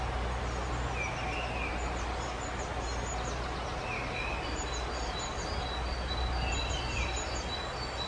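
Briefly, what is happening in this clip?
Woodland birds calling and singing.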